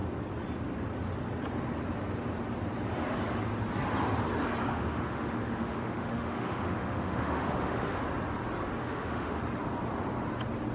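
Outdoor road-traffic noise, with two vehicles passing, swelling and fading about three and a half and seven and a half seconds in.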